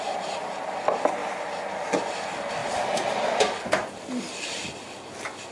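Knocks and clatter of a container of warmed sugar being lifted out of an oven and handled, over a steady rushing hiss that drops away about three and a half seconds in.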